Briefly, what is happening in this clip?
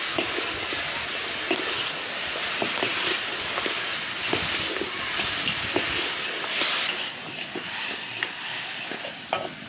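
Meat on the bone sizzling as it fries in a large metal wok, with a wooden spoon scraping and knocking against the pan as it is stirred.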